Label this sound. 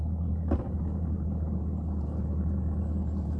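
boat motor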